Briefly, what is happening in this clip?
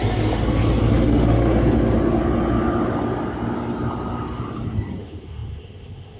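Aircraft passing overhead.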